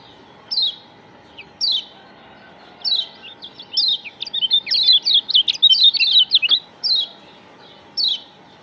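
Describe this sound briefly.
Yellow white-eye (kecial kuning, a Lombok Zosterops) calling.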